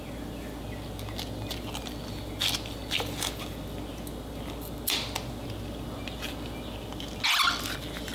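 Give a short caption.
Glue and water squeezed out of rubber balloons into a glass bowl: scattered soft taps.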